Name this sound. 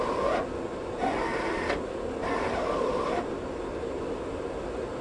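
printer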